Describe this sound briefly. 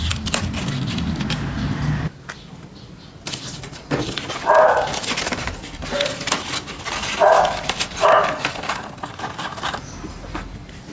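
Paper craft handling: scissors snipping and pink cardstock being folded and creased, a run of light rustles and clicks.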